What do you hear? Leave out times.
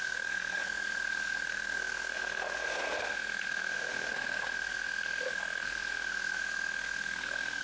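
A chorus of frogs calling at the waterhole at night, merging into one steady high-pitched tone.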